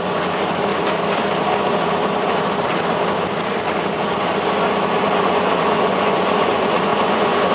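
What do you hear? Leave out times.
Interior sound of a 2002 Blue Bird CS transit bus under way: its Cummins ISL9 inline-six turbodiesel and Allison B400R automatic transmission running, with steady whining tones over road and body noise, rising and easing gently with the bus's speed.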